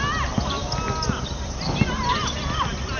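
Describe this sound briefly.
Women footballers shouting and calling to each other during play, in short high calls that rise and fall, with scattered dull thumps.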